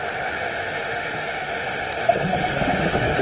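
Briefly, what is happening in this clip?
Underwater sound on a scuba dive.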